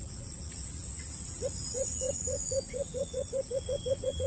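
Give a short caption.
Insects droning at a steady high pitch throughout.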